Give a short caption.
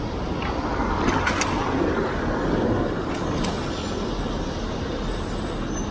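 City street traffic: a steady rumble and hiss of passing vehicles.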